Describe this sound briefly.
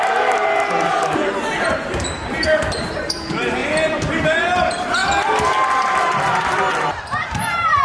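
A basketball bouncing on a hardwood gym floor during play, under a steady stream of indistinct voices from players and spectators, all carrying the echo of a large gym.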